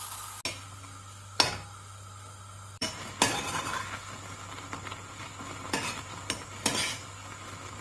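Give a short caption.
Oats being made in a small metal pot on a gas hob: dry oats poured in, a steady hiss, and a spoon stirring and scraping in the pot. Sharp clinks of the spoon against the pot.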